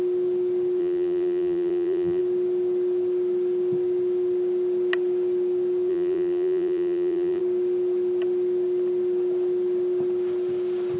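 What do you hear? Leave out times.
A steady electrical hum with one strong mid-pitched tone and fainter tones above and below it, typical of aquarium pump equipment.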